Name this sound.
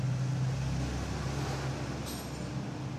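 vehicle engine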